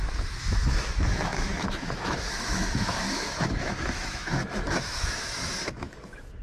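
The polyethylene hull of an Old Town Sportsman 106 MK fishing kayak scraping and knocking as it is slid and shoved across a car's roof-rack rails, with rustling and a few dull thumps. The noise drops away suddenly about six seconds in.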